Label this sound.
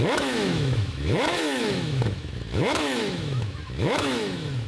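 motorcycle exhaust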